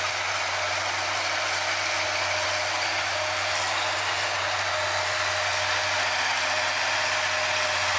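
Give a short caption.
Crawler bulldozer's diesel engine running steadily under load as it pushes a pile of earth with its blade.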